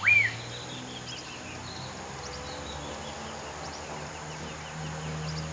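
Wild birdsong ambience. One loud whistled bird note sweeps up and falls back right at the start, then many faint, short, high chirps sound over a steady high hiss.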